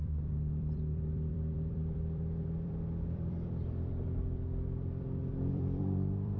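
Turbocharged 2.0-litre four-cylinder engine of a 2013 Hyundai Genesis Coupe 2.0T with nearly full bolt-on modifications, heard loud inside the cabin while driving. The engine note holds steady at low revs, then begins to rise near the end as the car accelerates.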